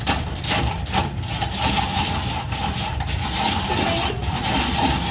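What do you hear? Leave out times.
Wall-mounted hand-crank pencil sharpener being cranked, its cutters grinding a pencil with a rapid, continuous rattling grind.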